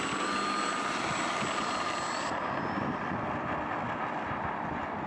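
Radio-controlled model airplane's motor and propeller running at a steady whine on its takeoff roll, growing fainter as the plane moves away.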